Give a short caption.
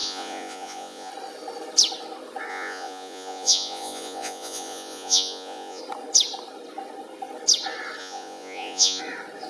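A small bird chirping.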